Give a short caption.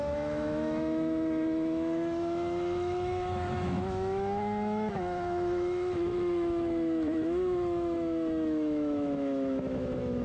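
Yamaha R6 inline-four running through a LeoVince SBK full exhaust, heard onboard at high revs.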